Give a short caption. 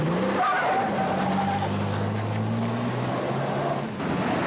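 A taxi car pulling away hard.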